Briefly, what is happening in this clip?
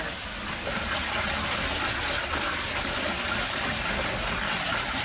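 Cleaver chopping into a pineapple on a wooden chopping block.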